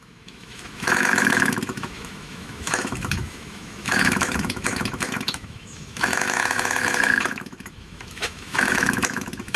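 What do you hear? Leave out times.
Small model aircraft engine being hand-started by flicking its propeller.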